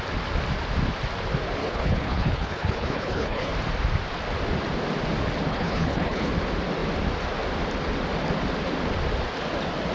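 Small mountain creek rushing steadily over rocks and a little cascade, with gusts of wind buffeting the microphone in uneven low rumbles.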